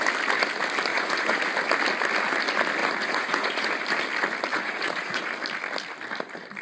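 Large audience applauding, a dense steady clatter of clapping that dies away about six and a half seconds in.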